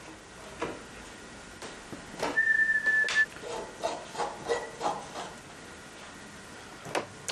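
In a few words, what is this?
workshop handling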